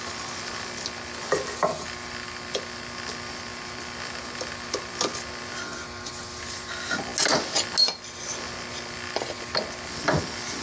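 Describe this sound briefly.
Hand tools and a wooden gunstock blank being handled at a bench vise.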